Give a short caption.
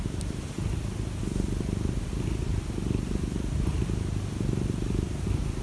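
Domestic tabby cat purring low and steadily while being stroked on the head, a faint, continuous rumble.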